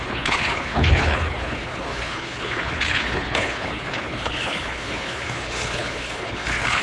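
Ice hockey play on a rink: skates scraping the ice and scattered clacks of sticks and puck, with a heavier thud about a second in, over a steady low hum.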